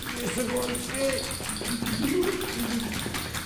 Wyspa Sobieszewska, Gdańsk, Poland - Orkiestra Hałasów